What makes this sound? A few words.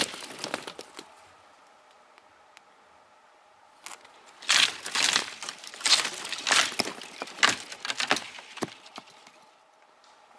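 footsteps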